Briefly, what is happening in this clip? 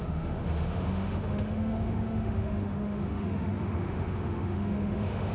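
Scania OmniCity bus's diesel engine heard from inside the saloon while the bus is under way. The engine note rises and dips several times as it pulls and eases off.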